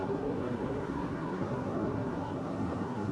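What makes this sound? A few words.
siren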